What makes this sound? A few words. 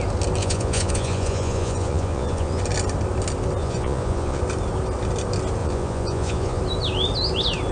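bird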